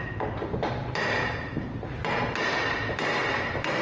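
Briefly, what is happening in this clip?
RIDGID 535 pipe threader's front hammer chuck being spun and slammed by hand to tighten its jaws on a steel pipe.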